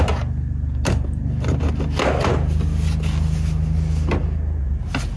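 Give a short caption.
Plastic tower fan housing cover being fitted back over the fan body by hand.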